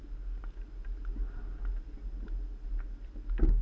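Wind buffeting the microphone of a camera on a bicycle moving at speed, a steady low rumble with scattered light clicks and a louder burst near the end.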